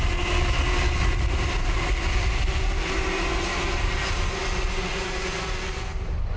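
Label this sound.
go-kart engine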